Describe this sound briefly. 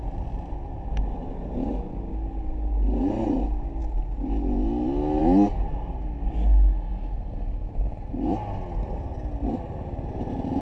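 A vehicle engine being revved up and down over and over.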